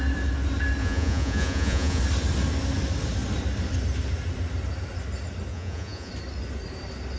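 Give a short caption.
Amtrak Silver Meteor diesel passenger train with a steady low rumble.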